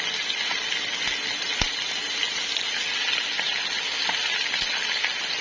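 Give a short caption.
Boneless chicken thigh pieces frying faintly in hot oil in a wok, a soft even sizzle.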